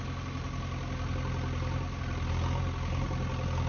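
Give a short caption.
An engine idling steadily at an even pitch.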